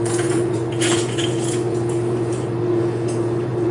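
Hard-bodied fishing lures clinking and clicking against each other and the plastic as one is picked out of an open tackle tray, in a few short bursts within the first second and a half, then fainter clicks, over a steady low hum.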